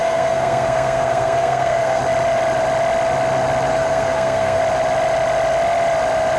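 WLToys V262 quadcopter's motors and propellers whining steadily in flight, recorded from a camera strapped to the airframe. It is one loud, even-pitched whine that wavers only slightly.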